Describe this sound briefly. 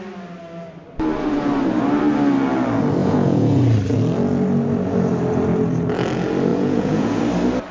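Racing motorcycles at full speed on a closed road course. The first engine revs up through the gears. A loud, close pass-by follows, with the pitch dropping sharply as the bike goes past.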